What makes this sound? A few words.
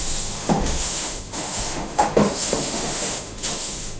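broom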